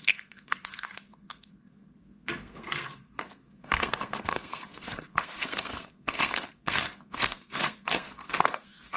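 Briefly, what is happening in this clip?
Slime being squeezed and stretched by hand, making bursts of rapid sticky clicks and crackles that come and go in irregular clusters.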